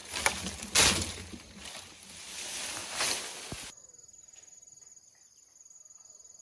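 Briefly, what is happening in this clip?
Rustling of leaves and branches.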